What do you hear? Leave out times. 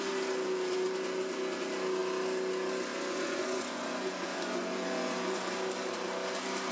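Honda racing engine running at a steady, fast warm-up idle.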